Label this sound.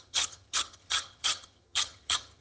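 salt grinder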